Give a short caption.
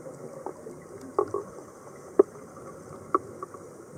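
Scuba diver's regulator heard underwater.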